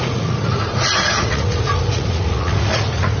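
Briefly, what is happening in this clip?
LED PAR can lights being handled and set down on a concrete floor.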